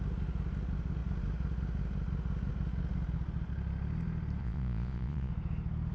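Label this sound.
motorcycle engine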